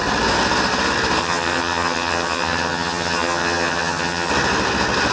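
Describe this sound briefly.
Honda Odyssey FL350R buggy's single-cylinder four-stroke engine running while driving.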